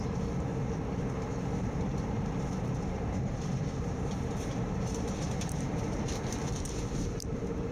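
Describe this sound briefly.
Steady rumble and rush of an Electrostar electric multiple unit running at speed, heard from inside the carriage, with a few sharp clicks along the way.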